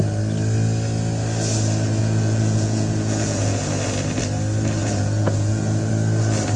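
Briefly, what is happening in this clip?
Motor of a drain-cleaning cable machine spinning its cable in the root-choked sewer line, running steadily with its pitch wavering slightly under load.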